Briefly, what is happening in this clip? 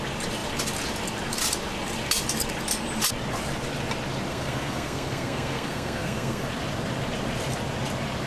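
Restaurant kitchen ambience.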